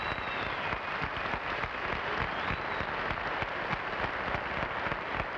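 Studio audience applauding steadily, a dense, even clapping that holds at the same level throughout.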